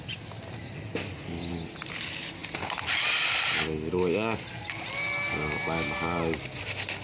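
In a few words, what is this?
toy truck motor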